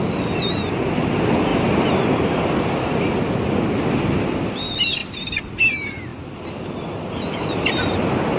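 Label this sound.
ocean waves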